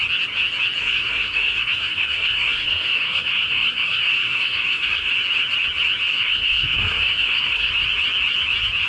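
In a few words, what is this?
frog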